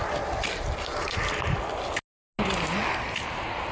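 Footsteps scuffing and crunching on a stony dirt path, with scattered small clicks of grit underfoot, broken by a brief dropout to silence a little past halfway.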